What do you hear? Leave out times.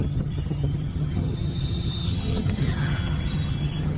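Heavy wind rumble on the microphone and road noise from riding a motorbike through city traffic.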